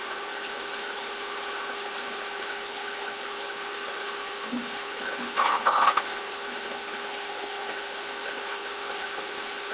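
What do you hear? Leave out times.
A steady mechanical hum made of several fixed tones that does not change.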